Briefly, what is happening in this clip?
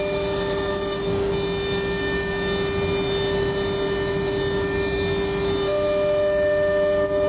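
Philicam F4 1325 CNC router running: a steady machine whine with several held tones over a hiss of dust extraction as the head works along a panel.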